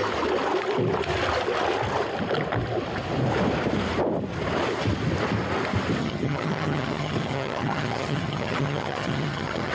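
Water rushing and spraying as a rider slides feet-first at speed down an open Klarer body slide, with irregular knocks as the body bumps over the joints between the slide sections, which are badly seamed.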